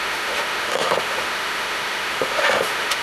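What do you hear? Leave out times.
A Funko Pop's cardboard window box being handled and turned over in the hands.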